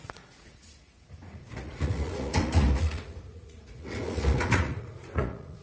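A kitchen cabinet drawer fitted with a steel wire basket being pulled out and pushed back on its runners, sliding twice with low thuds, then a sharp knock as it closes.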